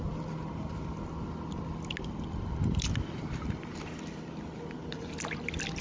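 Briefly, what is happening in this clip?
Hands sloshing and splashing in shallow muddy water among water plants, with short sharp splashes now and then over a steady low rumble.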